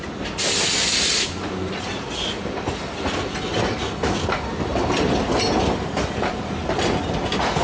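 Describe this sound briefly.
Iyotetsu Moha 2000 series tram running slowly past at close range.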